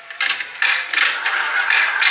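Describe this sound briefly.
Plastic marble run: a motorised chain-lift elevator runs with a steady whine while glass marbles click against its cups and the track.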